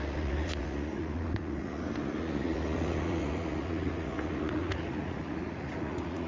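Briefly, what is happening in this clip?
Aprilia SR 50 Motard scooter's small air-cooled two-stroke engine.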